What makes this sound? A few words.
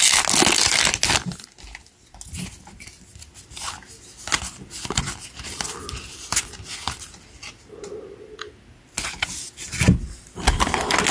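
foil wrapper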